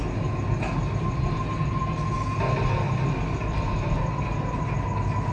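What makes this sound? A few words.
machine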